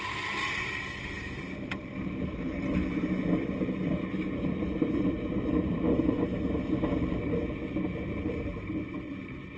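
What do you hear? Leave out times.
San Francisco cable car haul cable running in the underground slot against the car's grip.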